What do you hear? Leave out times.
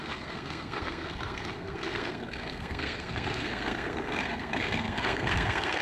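Small child's bicycle with training wheels rolling over wet asphalt: a steady rolling hiss that grows louder as the bike draws close.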